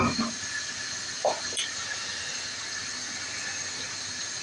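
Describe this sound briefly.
Pancake batter sizzling faintly in butter in a non-stick wok, a steady soft hiss.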